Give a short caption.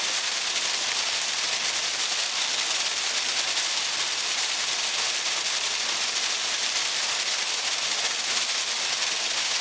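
Small waterfall splashing steadily into a pool: an even, unbroken rushing hiss.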